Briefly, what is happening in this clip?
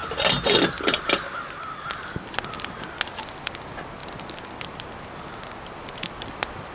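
Metal camp pot and cup clinking and knocking.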